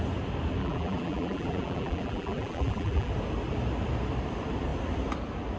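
E5-series Shinkansen train moving past a station platform: a steady rumble of wheels and running gear, with a brief click about five seconds in.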